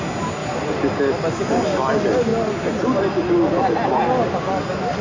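Sukhoi Su-22 jets flying a display overhead, their engine noise a steady rushing sound under people talking.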